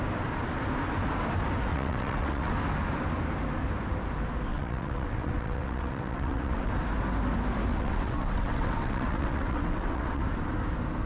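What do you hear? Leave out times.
Street traffic: a steady wash of road noise.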